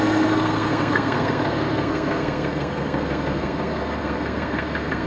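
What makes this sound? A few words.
tractor engine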